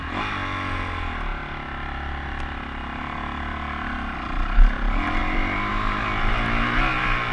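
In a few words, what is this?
motorcycle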